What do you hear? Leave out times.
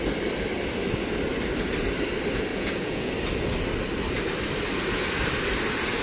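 PKP Intercity passenger coaches rolling past on the rails, a steady rumble of wheels on track.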